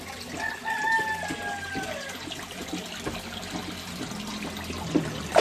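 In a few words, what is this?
koi splashing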